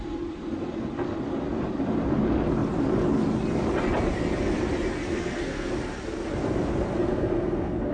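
A steady, dense low rumble with a hiss above it, and a couple of faint knocks, one about a second in and one about three and a half seconds in.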